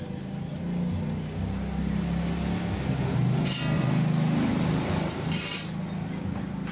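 An engine running with a steady low hum, swelling louder around the middle and then easing back, with two brief hissy noises along the way.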